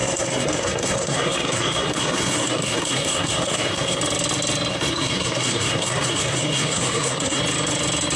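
TVS XL Heavy Duty moped's small single-cylinder two-stroke engine running steadily with a fast rattling knock, a 'kada kada' noise that the mechanic puts down to a worn piston and crank.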